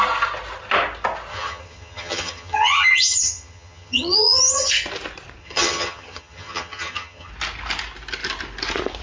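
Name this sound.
monkey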